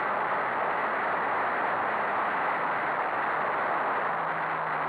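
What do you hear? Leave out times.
Folkrace car at racing speed on a gravel track, heard from a camera mounted on the car: a steady, loud rush of wind, tyre and gravel noise with the engine underneath.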